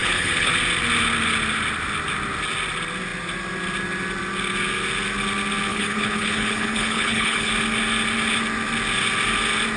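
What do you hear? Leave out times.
Snowmobile engine running at speed along a trail, with steady track and wind noise.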